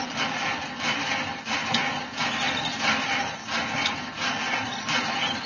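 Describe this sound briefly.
Hand pump being worked steadily by its long handle, the handle and pump head squeaking and knocking in a regular rhythm with each stroke.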